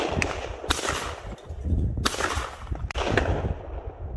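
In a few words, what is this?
shotgun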